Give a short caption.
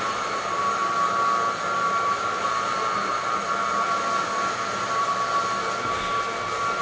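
Single-disc rotary floor buffer running steadily over a hardwood floor, a steady whine over a motor hum. Its pad is scrubbing and abrading the old finish to prepare the floor for a new coat.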